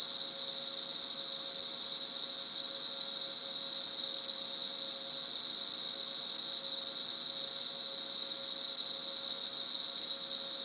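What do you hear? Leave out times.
bGeigie Nano Geiger counter clicking so fast, around 40,000 counts a minute, that the clicks merge into a steady high-pitched hiss: the sign of a strongly radioactive autunite uranium sample.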